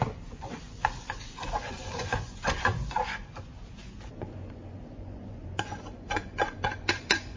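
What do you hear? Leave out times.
Black spatula scraping and tapping against a non-stick frying pan while scrambled eggs are stirred and broken up, over a steady hiss from the cooking pan on the gas hob.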